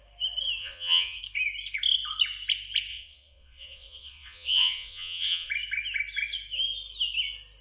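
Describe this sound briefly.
Songbirds singing in a dense chorus of quick chirps, whistles and trills.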